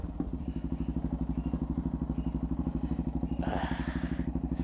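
Yamaha XT 660's single-cylinder engine idling with a quick, even pulse through twin Atalla stainless-steel exhaust tips with internal baffles. A brief scraping noise comes about three and a half seconds in.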